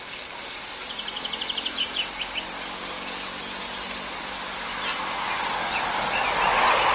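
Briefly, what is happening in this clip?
Water from a garden lawn sprinkler spraying and splashing on concrete while a dog snaps at the spray.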